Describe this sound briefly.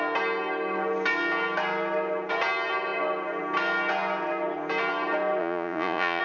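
Swinging bronze church bells of a five-bell diatonic set in E-flat ringing together.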